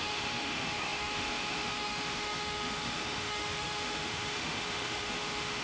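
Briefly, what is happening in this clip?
Steady jet-engine drone and airflow hiss from a Boeing 747-200 flight simulator's cockpit sound on approach, with several steady high whines over the noise.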